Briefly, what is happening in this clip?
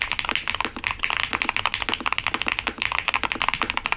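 Fast, continuous typing on a custom mechanical keyboard with lubed, broken-in Hyperglide Cherry MX Black linear switches on an aluminium plate and solder PCB, fully foamed; a dense clack of keystrokes with a poppy edge.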